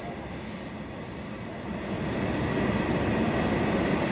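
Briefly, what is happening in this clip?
WCAM-2 electric locomotive and a long rake of ballast hopper wagons rolling past.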